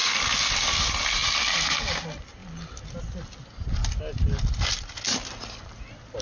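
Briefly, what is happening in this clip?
Manual earthwork in dry, stony soil.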